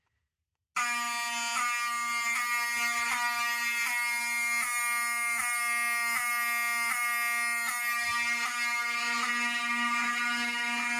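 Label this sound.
fire alarm horn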